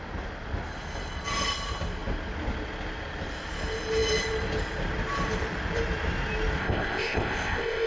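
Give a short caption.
115-series electric train running into the station, growing steadily louder, with a squeal in one steady tone that comes and goes and scattered clicks from the wheels over the track.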